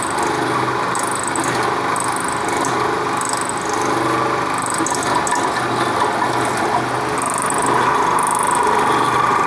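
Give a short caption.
Electric fish waste grinder with a 1 hp single-phase motor running steadily under load, grinding fish waste as it is fed into the hopper.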